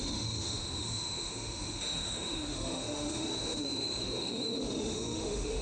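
Night insects trilling in a steady, high-pitched chorus, with a faint low murmur beneath.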